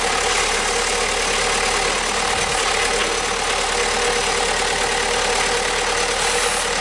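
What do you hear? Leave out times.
A 2001 Ditch Witch trencher's engine running steadily at an even speed while its hydraulics work the backhoe boom.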